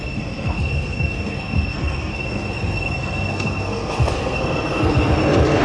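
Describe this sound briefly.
Steady high-pitched insect trill over a low rumble.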